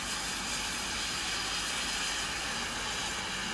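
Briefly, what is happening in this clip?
New Holland FX38 self-propelled forage harvester running steadily under load, its engine and cutterhead chopping maize and blowing the chopped silage out through the spout into the trailer alongside, mixed with the tractor pulling that trailer.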